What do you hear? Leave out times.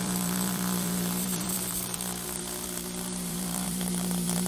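AC TIG welding arc on a cracked cast aluminium Harley primary clutch housing, run from an AC buzz box with a high-frequency start box.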